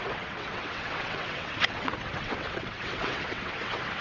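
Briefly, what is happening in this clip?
Fishing groundbait being mixed by hand in a bucket.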